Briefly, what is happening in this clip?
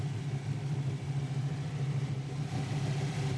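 Chevrolet 283 small-block V8, fitted with aftermarket headers, idling steadily.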